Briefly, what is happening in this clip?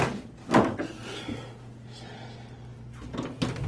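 A run of irregular knocks and clunks, about ten in all.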